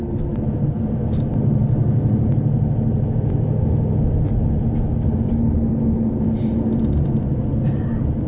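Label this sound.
bus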